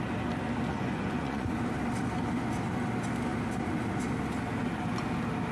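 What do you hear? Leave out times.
Cumin seeds crackling in hot oil in a non-stick frying pan.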